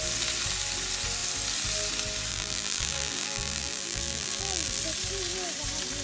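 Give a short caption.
Chunks of stew meat sizzling as they fry in a frying pan over a wood campfire, stirred with chopsticks.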